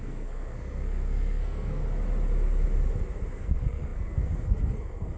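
Low rumble of wind buffeting the microphone, swelling in the middle, then giving way to irregular low thumps of handling noise as the camera is moved; it cuts off suddenly at the end.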